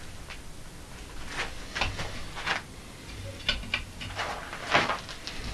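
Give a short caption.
5 mm steel spring wire clinking and scraping against a homemade mandrel clamped in a vise as a trap spring is wound and bent by hand: irregular metallic clicks and scrapes.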